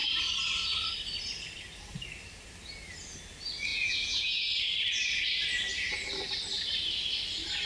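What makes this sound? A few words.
bird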